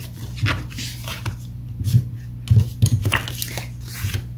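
Balmy blue cardstock being creased along its score lines with a bone folder and folded by hand: irregular short scrapes and light taps of paper against the table, the loudest about two and a half seconds in.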